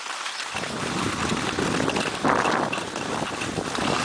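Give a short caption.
Wind buffeting the camera's microphone as it moves over snow.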